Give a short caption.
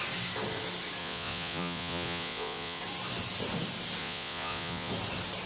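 Stamping-press line with coil straightener and feeder running: a steady loud hiss over a low machine hum.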